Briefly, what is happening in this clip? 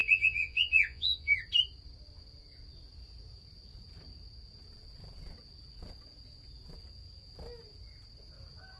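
Common iora (sirtu, cipoh) singing in three bursts.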